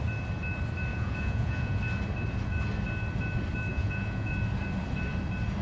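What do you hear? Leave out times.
Freight cars of a long manifest train rolling past: a steady loud rumble of steel wheels on rail.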